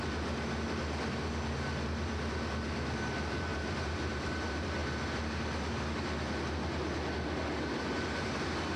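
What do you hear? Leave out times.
Steady machinery noise of a ship's engine room: a deep, even hum with a faint high whine running over it.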